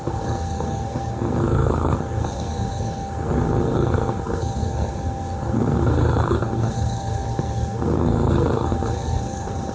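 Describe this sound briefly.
Tabby cat purring continuously.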